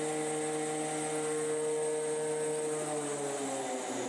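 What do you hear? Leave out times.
WOLF AD 510S combination jointer/thickness planer running idle, a steady drone made of several held tones from its motor and spinning cutterblock.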